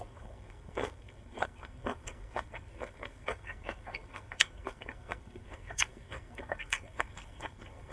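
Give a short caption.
Close-up chewing of crisp leafy greens, heard as many small irregular crunches and mouth clicks.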